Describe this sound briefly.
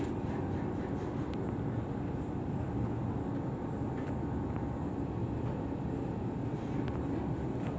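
Steady drone of a ship's engines.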